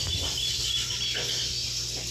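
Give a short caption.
Farmyard outdoor ambience.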